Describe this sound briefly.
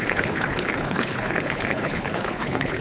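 Outdoor ambience beside a golf green: an even wash of wind and spectator noise with scattered faint clicks and ticks.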